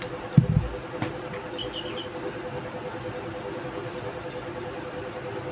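Scissors snipping a cotton thread, with a low thump just under half a second in; then a steady background hum with a few faint high chirps about one and a half seconds in.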